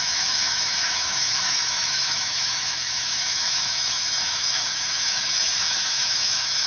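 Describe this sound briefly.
A power tool cutting metal on the car's lower coilover mount.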